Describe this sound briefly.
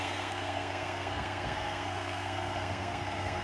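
Rába 250 tractor's diesel engine running steadily under load, pulling a tillage implement, heard from a distance.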